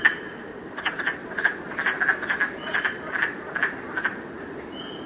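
Frogs calling: a run of short, clicking calls at about two or three a second, over a faint steady background hiss, with three brief higher whistles mixed in.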